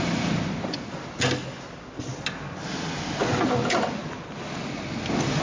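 Hightex 7700P double-needle industrial stitching machine sewing heavy leather slowly in short runs, a steady low machine hum broken by a few sharp knocks about one and a half seconds in and again near four seconds.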